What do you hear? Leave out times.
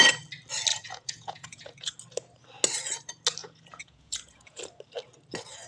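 Close-up crunching and chewing of a crispy fried cracker (kerupuk) eaten with a bowl of lontong sayur: dense, irregular crunches throughout.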